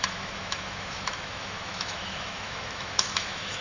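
Small sharp clicks and ticks of metal and plastic as the CMOS coin-cell battery is worked out of its socket on a desktop motherboard, a handful spread out with two close together near the end, over a steady low hum.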